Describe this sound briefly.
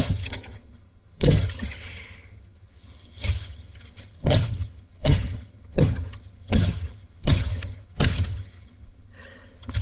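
Hatchet chopping into a fallen log: about ten sharp blows.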